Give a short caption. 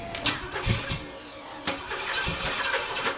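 Small-block Chevy 350 V8 with a solid-lifter cam, on an engine test stand, being cranked and trying to start.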